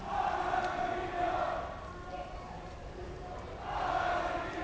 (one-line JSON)
{"title": "amsterdam, lijnbaansgracht, german soccer fans", "date": "2010-07-07 10:18:00", "description": "a party of german soccer fans after the quarter final win over argentinia at the wm 2010\ninternational city scapes - social ambiences and topographic field recordings", "latitude": "52.36", "longitude": "4.88", "altitude": "-1", "timezone": "Europe/Amsterdam"}